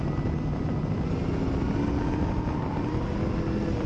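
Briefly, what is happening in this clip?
Gentry Cobra race car's engine heard from the open cockpit at racing speed, buried under heavy wind buffeting on the microphone. The engine note rises and falls with the throttle through the lap.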